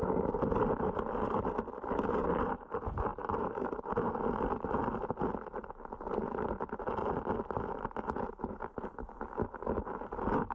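Muffled rush of stream water heard from underwater, through the camera's housing, with many small clicks and knocks mixed in.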